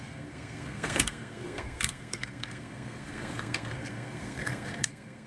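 Scattered light clicks and small knocks of handling, with several short sharp ticks through the middle, over a low steady room hum.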